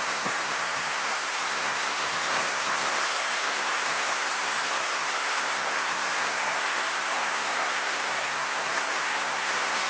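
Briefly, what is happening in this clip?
Steady rush of river water pouring over the edge of a submerged concrete low-water causeway.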